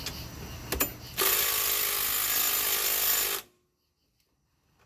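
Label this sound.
impact driver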